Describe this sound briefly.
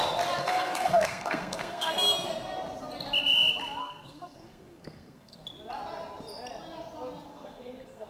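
Basketball bouncing on a hardwood gym floor amid loud shouting voices, echoing in a large sports hall.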